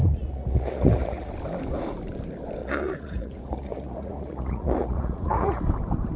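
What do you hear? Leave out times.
Rock-pool water sloshing and lapping over a camera held half-submerged at the surface, in irregular low surges, as a person wades and moves through the pool.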